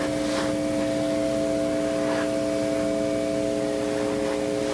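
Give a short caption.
Optoma UHD65 DLP projector's spinning colour wheel giving a faint, steady hum of several held tones.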